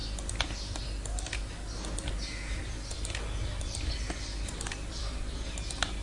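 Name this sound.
computer mouse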